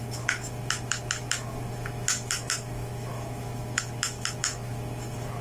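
Sharp clicks of hard plastic as fingers and nails handle a small toy perfume bottle, in three quick runs of three to five clicks.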